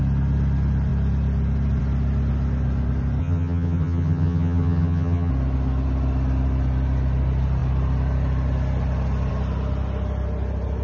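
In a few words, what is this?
car engine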